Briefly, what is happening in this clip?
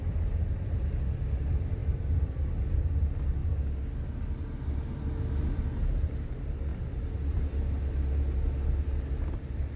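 Truck engine running steadily under way.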